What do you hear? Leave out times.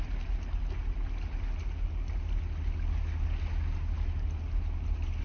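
Wind buffeting the microphone as a low, uneven rumble, over the steady wash of the sea against the concrete breakwater.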